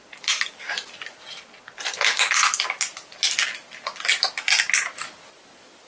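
Crisp crinkling and rustling of baking parchment wrapped around a cheesecake, in a string of short bursts that are loudest in the middle and stop about a second before the end.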